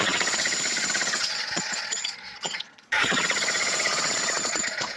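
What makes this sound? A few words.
jackhammer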